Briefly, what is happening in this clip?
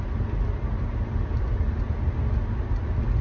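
Car driving.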